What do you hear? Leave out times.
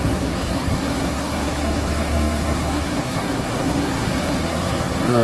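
Steady rush of river water pouring over a low weir into whitewater.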